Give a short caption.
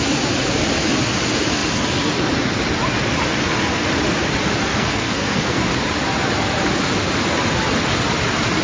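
Steady rushing and splashing of an indoor floor fountain's many water jets, with a murmur of voices.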